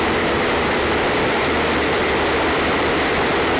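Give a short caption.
Blade 180QX micro quadcopter's four electric motors and propellers buzzing loudly in flight, heard right beside them from the onboard camera. The pitch wavers up and down as the throttle changes.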